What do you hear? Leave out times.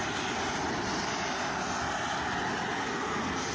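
Handheld propane blowtorches roaring steadily as their flames singe the quills and hair off a porcupine carcass.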